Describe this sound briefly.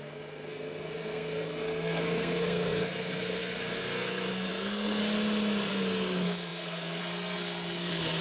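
Pulling tractor's diesel engine under full load down the track, with a high whine above the engine note.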